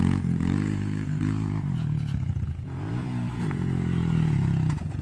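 Small dirt bike engine revving hard on a dirt track, its pitch rising and falling several times as the throttle is opened and closed and it shifts gear, then holding higher and steadier near the end.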